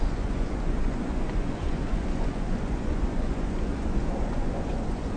dale, Piramida, Slovenia - winds
winds above and around
Vzhodna Slovenija, Slovenija, March 2013